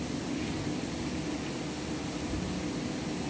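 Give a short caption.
Palm oil mill machinery running, including a large screw conveyor turning in its trough: a loud, steady industrial drone with a low hum.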